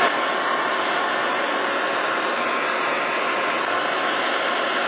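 Handheld plumber's gas torch burning with a steady hissing rush of flame, which starts with a sharp click just after the beginning.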